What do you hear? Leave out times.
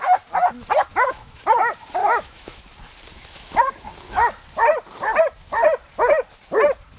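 A pack of hunting hounds baying a wild boar, several dogs barking rapidly and repeatedly in runs of quick barks with short pauses: the sign that the boar is held at bay.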